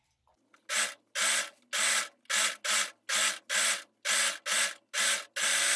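Serger (overlocker) running in about twelve short, evenly spaced spurts, a little over two a second, stitching the seam and trimming the excess fabric away. The spurts start about half a second in.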